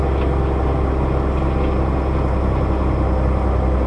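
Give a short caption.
Steady engine drone and road noise heard inside a moving vehicle's cab.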